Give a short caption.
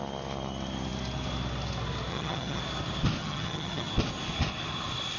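Shockwave jet truck's three Pratt & Whitney J34 jet engines running at full power: a steady, slightly rising high whine over a loud rush.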